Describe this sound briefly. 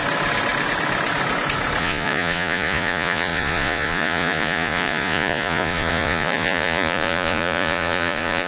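Band sawmill running steadily, its blade cutting lengthwise through a thick timber of Javanese red wood.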